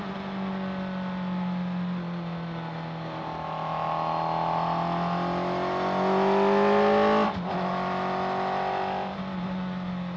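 Suzuki Hayabusa inline-four motorcycle engine in a Raptor R kit car, heard from onboard at racing speed. The revs climb under acceleration, loudest about seven seconds in, then cut off abruptly for an upshift and pull on at a lower pitch.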